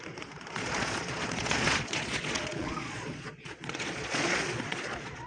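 Thin clear plastic bag rustling and crinkling as hands pull it open and off.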